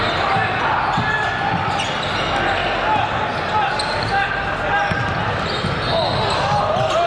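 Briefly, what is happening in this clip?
Live gym sound of a basketball game: steady indistinct chatter from players and spectators, a basketball dribbling on the hardwood court, and short high squeaks scattered throughout, typical of sneakers on the court.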